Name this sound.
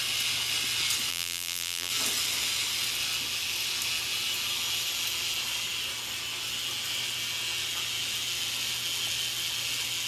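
toy motor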